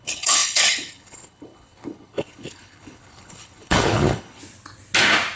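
A metal fork clinks a few times against a glass baking dish about half a second in, then a paper napkin is pulled out and rustled, in two short bursts a little past halfway and near the end.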